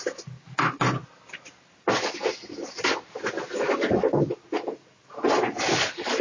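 Packaging being handled as items are pulled out of a box: rustling, with two sharp knocks about half a second in.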